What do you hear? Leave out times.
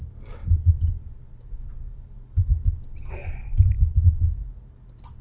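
Computer keyboard typing in uneven bursts of keystrokes, each key a short click with a dull low thump.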